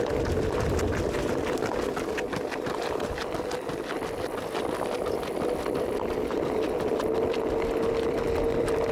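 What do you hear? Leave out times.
Runners' footsteps pattering on a dirt road over a steady mechanical hum that holds one pitch throughout.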